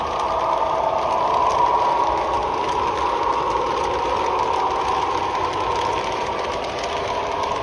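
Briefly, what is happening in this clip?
Model railway passenger train rolling past, its small electric motor humming steadily and the coach wheels rattling and clicking over the track.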